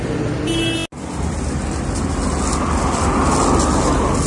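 Roadside traffic noise: a steady rumble of passing vehicles that swells as one goes by about three to four seconds in. It cuts out abruptly for a moment about a second in.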